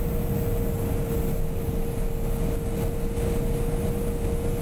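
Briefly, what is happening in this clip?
Fully loaded Chinese-made truck driving at a steady cruise, heard from the cab: a constant low engine and road rumble with a steady whine over it.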